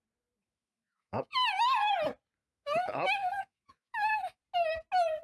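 Chihuahua whining in a run of about five high-pitched yips, the first the longest and the later ones short and falling in pitch: eager begging for a treat.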